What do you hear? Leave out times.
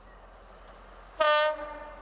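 A Class 35 Hymek diesel-hydraulic locomotive approaches, its sound growing slowly louder.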